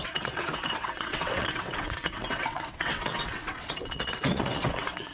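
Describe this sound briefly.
Aluminium drink cans and glass bottles clink and clatter against each other as gloved hands rummage through a bag full of them. The clatter goes on almost without a break, with a few short pauses.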